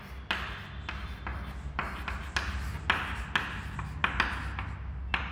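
Chalk writing on a chalkboard: a series of short scratching strokes and taps as words are written, over a steady low hum.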